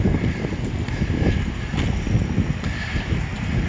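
Wind buffeting the microphone: a steady, fluttering low rumble.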